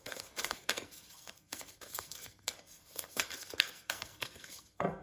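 A deck of large oracle cards being shuffled by hand: irregular rustling with quick clicks and taps as the cards slide over and strike one another.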